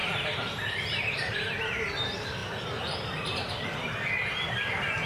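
White-rumped shama (murai batu) singing in quick, varied chirping phrases without a break, over a steady low background noise.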